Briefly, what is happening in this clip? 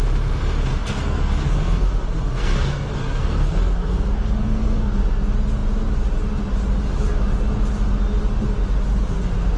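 Bus engine and road noise heard from inside the moving bus, a steady low drone.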